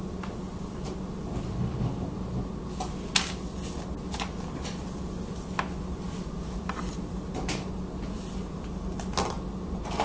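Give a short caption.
Steady low background hum picked up by the microphone, with scattered light clicks and knocks at irregular intervals.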